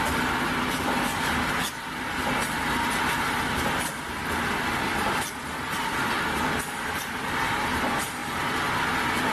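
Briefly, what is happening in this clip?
Automatic bottle conveyor and labeling machine running: a steady mechanical hum with a faint constant tone and many light ticks throughout, dipping briefly a few times.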